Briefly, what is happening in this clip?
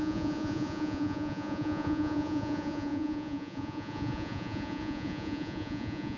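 CEY-class diesel freight locomotives passing close at speed, their engines giving a loud steady drone.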